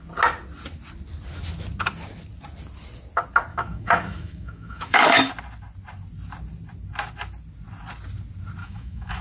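Spanner working a tight, rusty nut on a steel car subframe: scattered metallic clicks and clinks, with the loudest clatter about four and a half seconds in.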